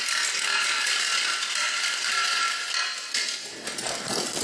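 Dense, continuous high clinking and rattling made of many small clicks, with a lower, rougher sound joining near the end.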